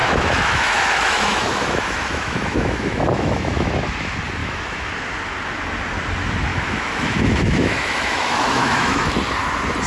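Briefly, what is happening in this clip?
Cars passing on a road, with wind buffeting the microphone.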